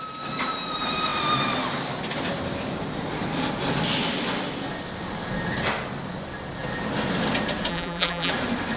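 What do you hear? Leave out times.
Steel roller coaster cars rumbling along the track, swelling and fading as they pass, with scattered clacks and clatters.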